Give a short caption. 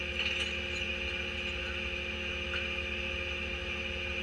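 Autocar Leach rear-loader garbage truck idling: a steady mechanical hum with constant tones, heard from inside the rear hopper. A few sharp knocks of metal come through it now and then.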